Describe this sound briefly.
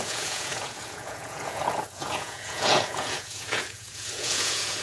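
Sponges soaked in pine cleaner suds being squeezed again and again.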